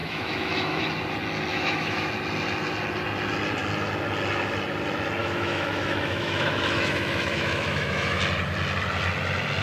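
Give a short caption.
A small propeller plane flies low overhead, its piston engine droning, with the pitch shifting as it passes.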